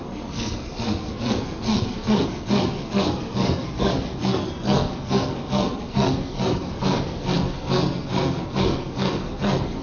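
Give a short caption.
A man's rhythmic, forceful breathing in dhikr practice.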